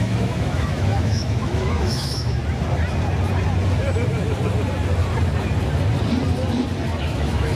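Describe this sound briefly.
Nitrous Fox-body Mustang drag car.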